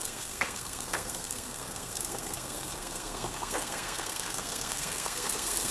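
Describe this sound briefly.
Raw dough pieces deep-frying in hot oil in a pan.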